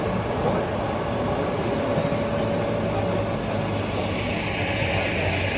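Steady low mechanical hum with a hiss over it and a faint steady higher tone, unchanging throughout.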